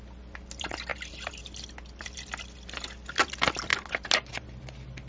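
Liquid soup stock poured from a pouch into an empty nonstick pot, splashing and dripping in uneven spatters, then stirred with a spatula.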